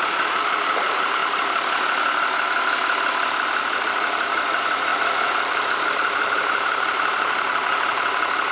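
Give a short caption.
International Harvester turbocharged diesel engine, out of its tractor, idling steadily, with a steady high whine over the engine note.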